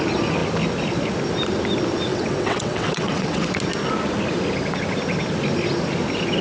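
Outdoor ambience: a steady low background hiss with faint bird chirps, and a few sharp clicks about three seconds in.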